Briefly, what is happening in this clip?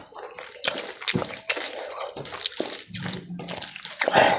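Irregular wet squishing and small clicks of soft, starchy rice being kneaded and mixed by hand with dal and egg curry on a steel plate.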